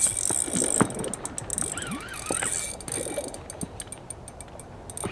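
Spinning reel being cranked against a hooked fish, with rapid mechanical clicking and ticking from the reel. A few brief wavering high-pitched sounds come in about two seconds in and again near the end.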